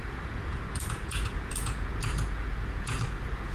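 Computer keyboard keystrokes: about seven separate key presses at an uneven pace as a short line of code is typed.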